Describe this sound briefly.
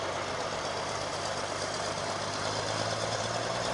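1951 Autocar DC103 semi tractor's diesel engine driving off under power. The engine note climbs and falls back several times as it pulls through the gears.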